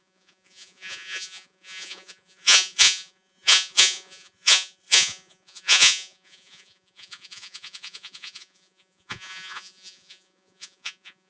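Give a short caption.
Glock 17C pistol being handled and worked on by hand: a string of sharp metal-and-polymer clicks and clacks as parts are moved and snapped into place.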